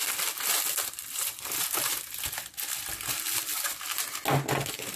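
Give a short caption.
Bubble wrap and plastic packaging crinkling and tearing as a package is unwrapped by hand.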